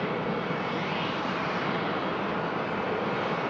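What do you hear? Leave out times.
Boeing 787-8 airliner's Rolls-Royce Trent 1000 turbofans running in a steady jet roar during the landing rollout, as the aircraft slows down the runway just after touchdown.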